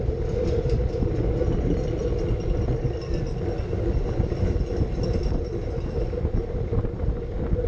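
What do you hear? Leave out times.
Wind rushing over a bike-mounted camera's microphone, with road rumble from a Brompton folding bike ridden at racing speed. A steady hum sits under the rumble.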